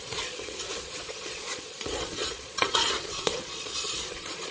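A steel spoon stirring and scraping through frying masala in a metal pot: onion, spice paste, mint and green chillies sizzling in oil, with a few sharp clicks of the spoon against the pot.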